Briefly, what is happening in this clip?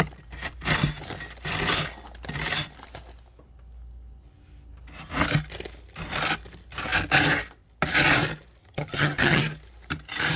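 A metal scraper scraping thick frost build-up off the inside walls of a freezer in repeated rasping strokes.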